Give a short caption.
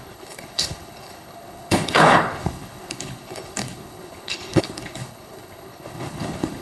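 Bonsai cutters snipping through Japanese black pine twigs: a few sharp, separate clicks.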